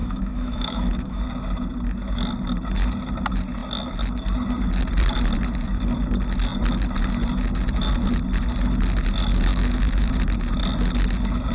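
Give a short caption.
Ride noise of a bicycle being pedalled.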